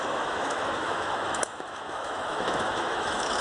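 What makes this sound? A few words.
noise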